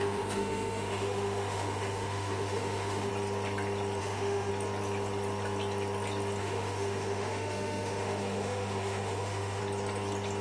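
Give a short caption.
Tormek T-8 wet sharpening machine running, its electric motor giving a steady hum while the grinding stone turns through its water trough with a wet swish and faint ticks.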